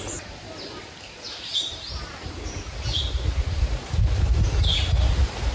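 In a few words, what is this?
bird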